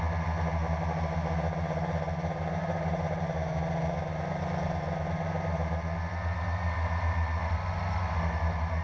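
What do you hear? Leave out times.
Quadcopter drone's electric motors and propellers buzzing steadily in flight, heard close up from the drone itself, with the pitch wavering slightly as it manoeuvres.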